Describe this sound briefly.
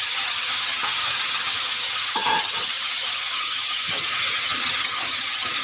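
Vegetables (potatoes, carrots, onion, garlic, chili and bell pepper) frying in hot oil in a wok: a steady loud sizzle, with a few clicks and scrapes of a metal ladle against the pan as they are stirred.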